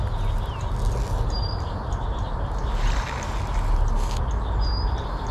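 Outdoor pond-side ambience: a steady low wind rumble on the microphone, with a few short high bird chirps spread through it.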